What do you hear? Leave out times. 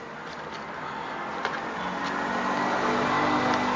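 A motor vehicle passing by.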